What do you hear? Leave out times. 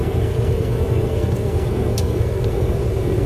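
Diesel engine of an Alstom LINT 41 H diesel multiple unit running steadily, a low hum with a couple of steady droning tones.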